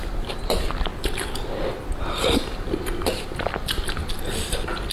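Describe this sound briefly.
Close-miked mouth sounds of a person eating soup and a soft dumpling: repeated wet chewing, lip smacks and bites in an irregular stream of short clicks.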